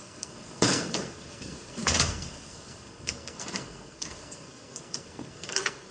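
Tilt-and-slide door sash being pushed and slid by hand in its frame: short rumbling slides and knocks. The two loudest come about a half and one and a half seconds in, followed by smaller knocks and another sharp one near the end.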